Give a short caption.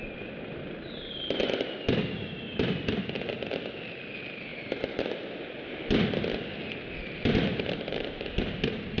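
Mascletà firecrackers going off in a daytime pyrotechnic barrage.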